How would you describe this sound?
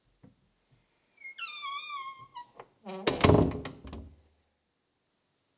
Soundscapes > Indoors
Creaking wooden door v08
Creaking wooden room door closes